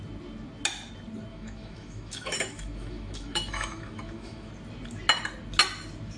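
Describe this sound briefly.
Metal fork and spoon clinking against ceramic plates while eating, about ten sharp clinks at irregular intervals.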